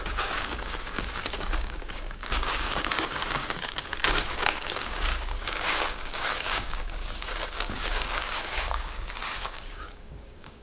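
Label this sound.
plastic bag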